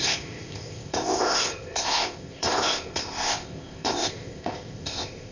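Steel perforated skimmer scraping and stirring around an aluminium kadhai as whole spices fry in ghee: about ten short metal-on-metal scrapes, roughly one every half second to second.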